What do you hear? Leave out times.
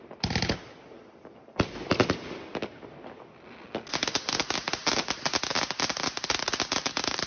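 Consumer fireworks. A Funke Weißblinker-Dahlien firework cake fires a rapid series of sharp bangs.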